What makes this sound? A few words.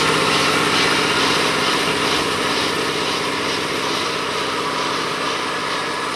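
engine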